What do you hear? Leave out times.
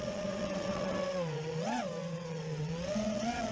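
FPV racing quadcopter's brushless motors whining, the pitch rising and falling with the throttle.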